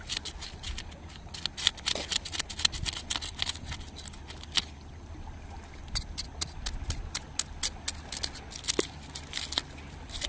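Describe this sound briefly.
A knife blade scraping scales off small fish: clusters of quick, short scraping clicks that come and go, over a low steady rumble.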